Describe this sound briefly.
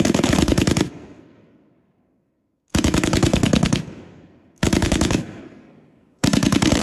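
M240B 7.62 mm machine guns firing short controlled bursts of traverse-and-search fire: four rapid bursts, each trailing off in a short echo.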